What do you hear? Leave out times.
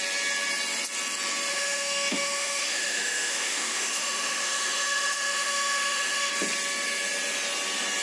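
Woodworking machinery running continuously on a wooden-handle production line, a steady mechanical din with several held pitches over a rushing noise.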